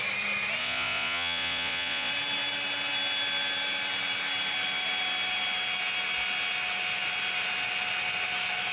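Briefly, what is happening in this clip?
Handheld electric drill boring a mast hole into a hard wooden strip through a 2 mm pilot hole, with a bit that is no longer sharp.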